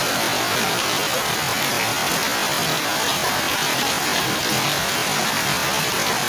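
Heavy rain pouring down steadily on garden plants: a dense, even hiss with faint scattered drop ticks.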